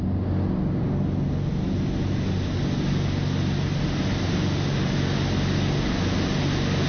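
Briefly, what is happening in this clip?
Twin engines of a Sea Ray 400 Sundancer cruising at speed, a steady low drone over the rush of the wake.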